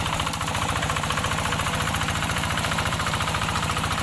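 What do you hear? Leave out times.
Single-cylinder diesel engine of a two-wheel hand tractor running steadily while it ploughs.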